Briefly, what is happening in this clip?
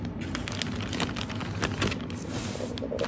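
Clear plastic freezer bag crinkling and rustling in short crackles as it is handled, over a steady low hum.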